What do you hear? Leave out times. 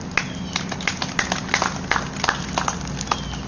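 Scattered applause from a small gallery of golf spectators after a putt.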